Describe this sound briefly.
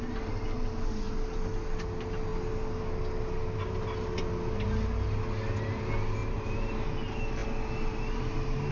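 Tractor engine running steadily under way.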